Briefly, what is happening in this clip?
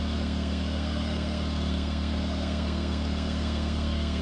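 Firman W01785 inverter generator engine running.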